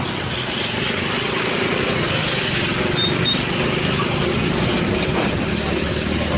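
Motorcycle engines running on the move, a steady rumble that grows louder about one and a half seconds in as another motorcycle rides close alongside.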